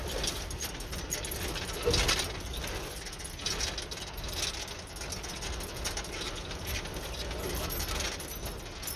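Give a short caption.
Footsteps crunching on loose rock and gravel at an uneven pace, over a steady low rumble of wind on the microphone.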